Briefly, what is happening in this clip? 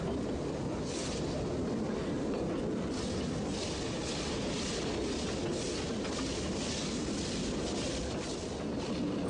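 Narrow-gauge heritage train carriages running over rails, a loud steady rumble with rhythmic clickety-clack from the wheels.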